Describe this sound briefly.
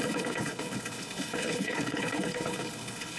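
Blue plastic exercise wheel spinning under a running teddy bear hamster.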